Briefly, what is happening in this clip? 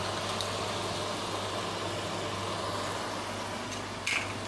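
Onion-tomato curry gravy simmering steadily in a pot on a gas burner.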